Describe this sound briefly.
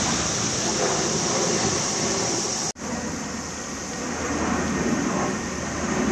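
Lockheed C-130 Hercules passing overhead.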